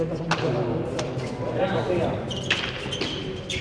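A hard pelota ball being struck by hand and cracking against the frontón wall and court during a rally: several sharp smacks about a second apart, over a murmur of voices.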